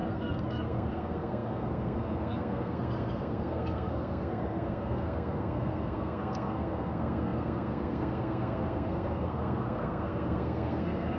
Soundscapes > Urban
St Nazaire-Industrial Bulk Port nice bips faraway
industrie, harbour, Saint-Nazaire, crane, field-recording, port, bulk, boat, work, dock, ambiance, engine, unload, docks, industrial, bip, seagulls, ship